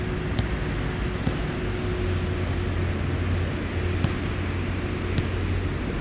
Raglan St, Waterloo NSW, Australia - Basketball
Basketball on Raglan Street. Recorded with a Zoom pro mic.
New South Wales, Australia, 10 July, ~19:00